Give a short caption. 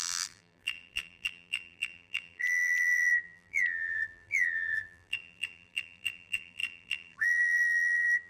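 Campo troupial (corrupião) singing.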